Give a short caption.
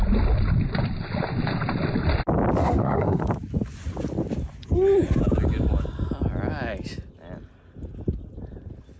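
Wind buffeting the microphone over choppy lake water as a hooked largemouth bass is played beside the boat.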